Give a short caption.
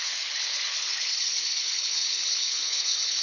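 Angle grinder with a 125 mm diamond blade cutting a notch into a granite slab: a steady high-pitched whine with a grinding hiss, swelling and easing as the blade bites into the stone.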